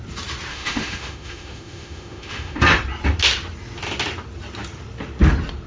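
Kitchen handling noises: a few short rustles and knocks about two and a half to three and a half seconds in, then a dull thump like a cupboard or door shutting.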